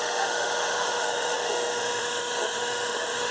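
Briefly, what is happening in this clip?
Two-stroke gas-powered backpack leaf blower running loudly at a steady high speed, its engine tone and fan rush holding level after being throttled up.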